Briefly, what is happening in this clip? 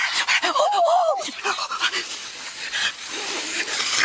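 Boys sniffing and breathing hard in quick, noisy strokes with their faces close to roasted chicken.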